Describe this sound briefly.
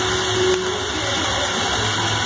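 Steady low hum with an even hiss, unbroken throughout.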